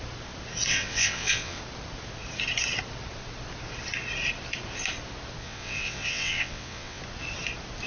Sound effects > Objects / House appliances
COMRadio-Blue Snowball Microphone Hand Turbine, Antenna, Extend, Retract Nicholas Judy TDC
A hand turbine radio antenna extending and retracting.